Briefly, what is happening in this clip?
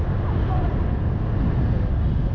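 City street traffic heard from a moving vehicle: a steady rumble of engines and road noise.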